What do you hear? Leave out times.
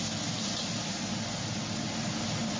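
Broccoli and shrimp frying with a steady sizzle in a stainless steel wok.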